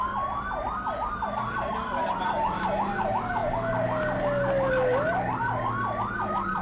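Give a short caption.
Fire engine sirens heard from inside the cab while responding. One runs in a fast, rapid yelp.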